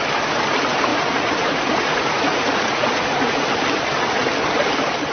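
A shallow stream rushing and splashing steadily over rocks, a constant even wash of water noise that begins to fade near the end.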